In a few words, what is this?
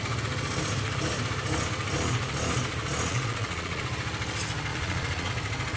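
scooter engine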